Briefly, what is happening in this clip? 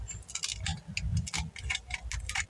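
The back cover of an Oppo A55 phone being pried away from its frame by hand, giving a run of sharp, irregular clicks and snaps as it comes loose.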